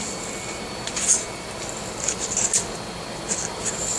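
A few faint, sharp clicks and rustles of hands handling a small object at a table, the loudest about three-quarters of the way through.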